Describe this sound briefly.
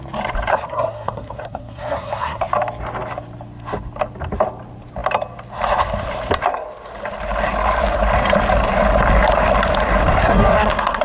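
Mountain bike ridden over a dirt trail, heard from a handlebar-mounted camera: a steady hum with many rattling knocks and clicks as the bike goes over bumps.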